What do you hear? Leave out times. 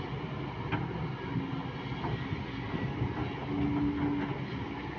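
Kobelco SK200 hydraulic excavator's diesel engine running steadily under working load.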